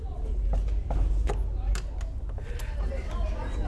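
Knocking on a wooden classroom door: several sharp knocks spread over about two seconds, with faint voices and a low rumble underneath.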